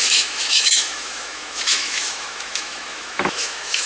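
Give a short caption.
Light clicks and knocks of items being handled on shelves.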